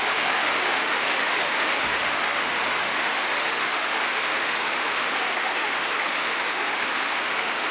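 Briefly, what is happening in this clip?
A large crowd applauding steadily.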